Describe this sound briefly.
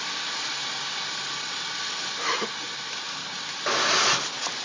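Knife chopping vegetables on a cutting board.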